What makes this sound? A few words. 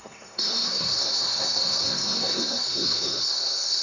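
insects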